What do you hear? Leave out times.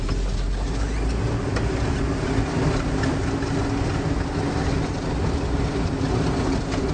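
Engine of an off-road vehicle running steadily as it drives along a rough dirt track, heard from inside the cab.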